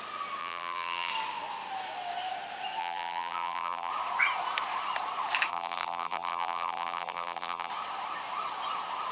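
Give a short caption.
Emergency-vehicle siren.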